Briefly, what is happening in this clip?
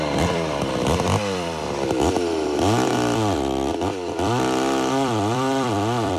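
Homelite Super XL-925 82cc two-stroke chainsaw, its governor blocked off.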